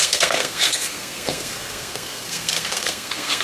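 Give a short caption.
Paper rustling and a few light taps as a workbook page is handled and turned over.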